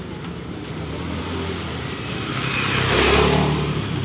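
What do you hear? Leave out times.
Road traffic: a steady low engine hum.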